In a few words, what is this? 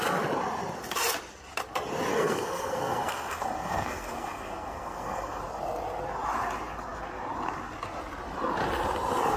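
skateboard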